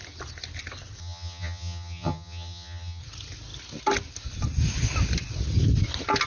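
Hands rummaging through a pile of wet mud, weed and small fish on a plastic tarp: faint, scattered squelches, rustles and soft clicks, sparse at first and busier from about three and a half seconds in.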